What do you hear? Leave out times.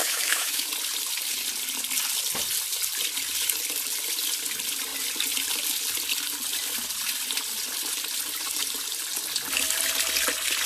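Water running steadily from a bamboo pipe and splashing into a metal basin, with small splashes from hands washing fish in a basin of water.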